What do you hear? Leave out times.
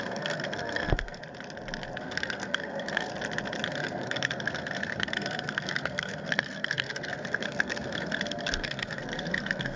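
Steady motor hum and hiss heard underwater, with a thin steady whine through it and a few soft low knocks.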